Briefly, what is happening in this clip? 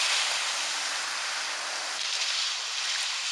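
Sea-Doo personal watercraft (250 PS) running at speed on the sea.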